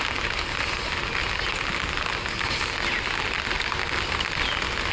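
Rain falling steadily on water, a dense patter of small drops.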